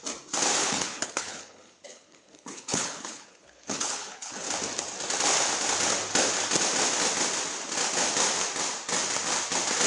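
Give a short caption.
Firecrackers and fireworks going off without pause: a dense crackle of overlapping bangs that thins out briefly a few times.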